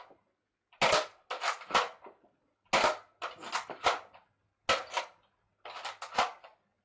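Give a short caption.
Nerf N-Strike Elite Strongarm foam-dart blaster firing one dart at a time in normal (non-slam) fire.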